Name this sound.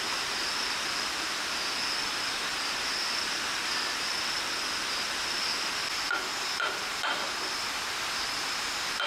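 hammer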